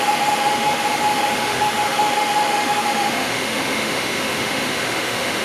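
Steady background hiss with a steady, thin high tone that stops about three and a half seconds in.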